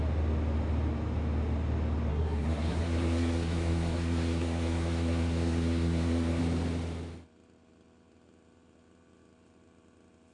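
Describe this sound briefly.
A vehicle's engine running steadily and loud, with a deep hum under a wide rushing noise.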